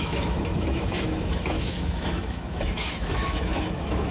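Passenger coaches of a heritage train rolling past at close range: a steady rumble of steel wheels on rail, with irregular clicks as the wheels cross rail joints.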